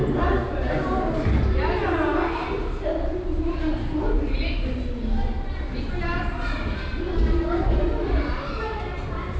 refrath, mohnweg, waldorf schule, vor schulbeginn
soundmap: refrath/ nrw
schuleingang, morgens, schritte, stimmen, em sirenen, ball hüpfer, schlüsseklingeln, die schulklingel
project: social ambiences/ listen to the people - in & outdoor nearfield recordings